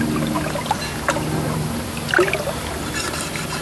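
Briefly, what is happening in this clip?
Steady trickle of a shallow stream, with scattered light clicks and scrapes from a large knife working on a fish laid over a log.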